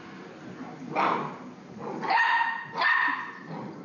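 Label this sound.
dog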